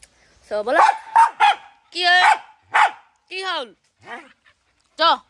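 A small dog barking and yelping, a quick run of short, high calls that start about a second in and come every half second or so.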